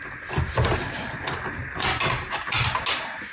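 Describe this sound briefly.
Handling noise from a handheld vacuum cleaner's plastic body as it is turned over and gripped, with the motor off.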